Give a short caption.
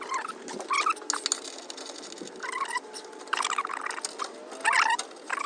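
Hand work on a car's underbody guard as its fasteners are undone.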